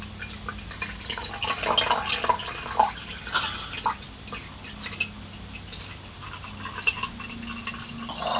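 Water poured in a thin stream from a plastic bottle into a partly filled glass, trickling and splashing unevenly as the glass fills.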